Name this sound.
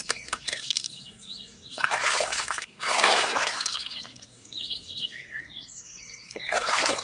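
water splashing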